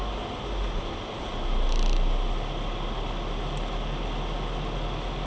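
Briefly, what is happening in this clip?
Steady rumble of a car driving on wet roads, heard from inside the cabin through a dashcam microphone, with a few brief clicks and knocks.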